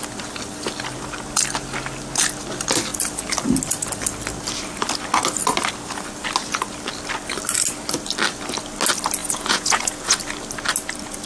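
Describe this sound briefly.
A person chewing a mouthful of ramen noodles with pickles, close to the microphone: irregular wet mouth clicks and crunches that come in spells, with quieter gaps between.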